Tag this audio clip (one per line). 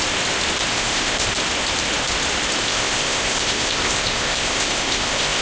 Nature
Loop
Rain